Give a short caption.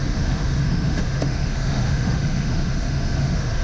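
Steady rush of air around the canopy of a DG505 glider on aerotow, under the drone of the tow plane's engine ahead. A faint wavering whine runs through it.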